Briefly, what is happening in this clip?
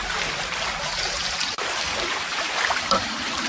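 Small stream flowing steadily, an even rush of water.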